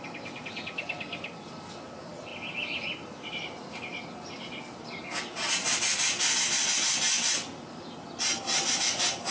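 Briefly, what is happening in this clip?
Cactus wren scolding at a cat under the tree.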